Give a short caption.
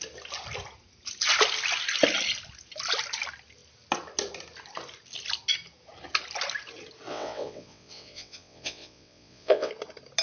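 A spoon clinking and scraping against a mortar holding watery ground spice paste.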